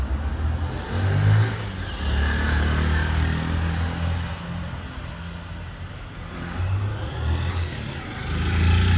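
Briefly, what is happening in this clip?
City street traffic: several cars driving past, their engine and tyre noise swelling and fading as each one goes by.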